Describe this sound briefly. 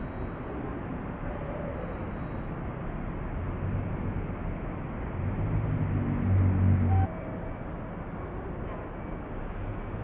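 Outdoor city ambience: a steady noise of distant traffic.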